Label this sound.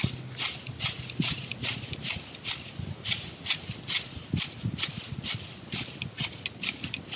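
shears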